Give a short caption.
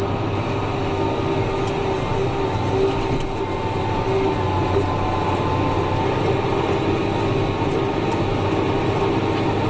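Tractor engine running steadily under load while pulling a ripper through the ground. The engine note shifts a couple of times.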